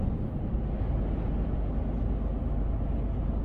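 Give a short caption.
Truck's diesel engine and tyre noise while driving, a steady low rumble with no breaks.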